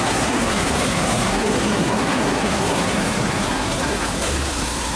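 Strokkur geyser erupting: a loud, steady rush of the water column and of the spray raining back down, easing off slowly.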